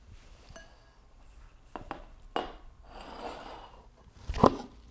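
White ceramic bowl slid and knocked across a wooden floor, with scrapes and clinks, then a loud heavy knock near the end.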